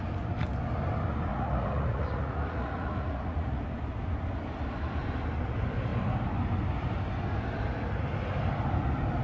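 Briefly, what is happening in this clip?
Plastic DVD case being handled and turned over.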